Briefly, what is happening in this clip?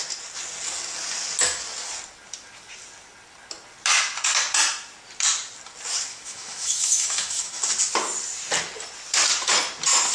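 EVO E-Dragon folding electric bike being folded and unfolded by hand: irregular metal clicks, clanks and rattles from its frame and parts.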